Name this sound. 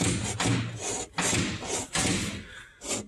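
cable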